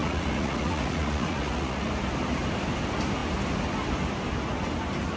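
Xiaomi handheld garment steamer running as it steams a fabric backdrop, giving a steady hiss of steam over a low drone.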